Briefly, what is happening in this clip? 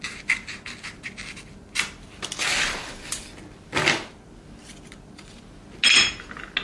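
Paper rustling and being cut with metal snips, a few short snips in a row.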